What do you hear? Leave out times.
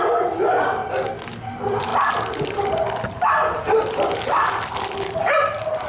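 Dogs in shelter kennels barking, yipping and whining almost without pause, several voices overlapping.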